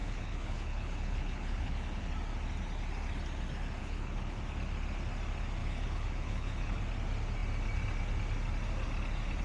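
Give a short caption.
City street traffic on a wet road.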